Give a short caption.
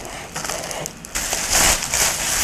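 Plastic bubble mailer and bubble wrap crinkling and rustling as they are handled and opened and an album is slid out, with many irregular sharp crackles.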